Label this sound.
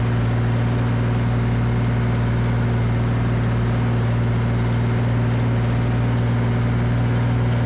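truck engine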